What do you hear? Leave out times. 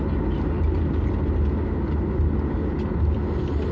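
Cabin noise of a Boeing 737 MAX 8 on its landing rollout.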